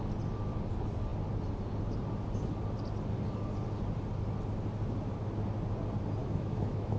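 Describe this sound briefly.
Steady outdoor rumble and hiss, typical of wind on the camera microphone, over a constant low hum; no distinct event stands out.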